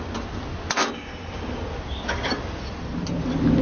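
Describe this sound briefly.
Clicks and knocks of a sheet-steel guard panel being handled into place.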